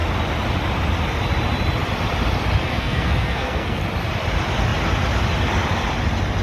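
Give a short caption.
Diesel engine of a semi tractor-trailer running as the rig pulls slowly past close by, a steady low engine note.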